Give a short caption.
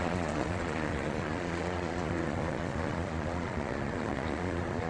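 Otis escalator running: a steady low mechanical hum of the drive and moving steps.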